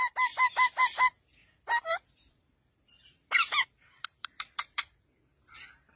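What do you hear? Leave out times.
Rose-ringed parakeets calling.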